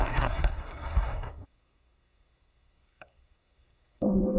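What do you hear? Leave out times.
Motor and wheels of a Lego train rumbling and rattling along plastic track, heard from a camera riding on the train.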